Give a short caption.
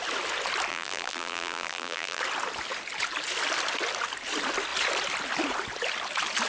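Steady sound of running water, like a small stream, with many small irregular splashes and bubbles.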